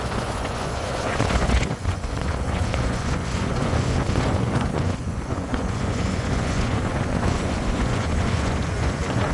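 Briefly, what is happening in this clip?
Steady wind rushing over the microphone of a motorcycle riding at speed, with engine and road noise beneath.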